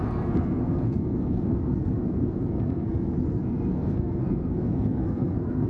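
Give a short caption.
Steady in-flight cabin noise of an Airbus A330-300: a continuous engine and airflow rumble.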